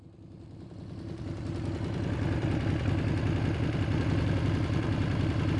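Motorcycle engine running, growing louder over the first two seconds as it comes closer, then steady until it cuts off abruptly.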